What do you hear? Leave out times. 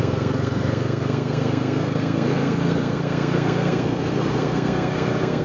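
Small automatic motor scooter's engine running steadily while riding along a road, with wind and road noise.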